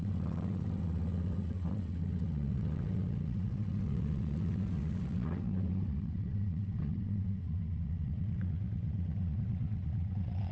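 Motorcycle engine running steadily at low speed, heard from on the bike: a deep, even engine note with a few short clicks.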